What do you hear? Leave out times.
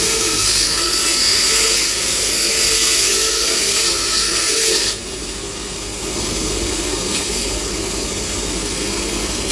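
Metabo bench grinder running while a metal teaspoon is held against the grinding wheel to smooth its edge. The grinding hisses in long stretches.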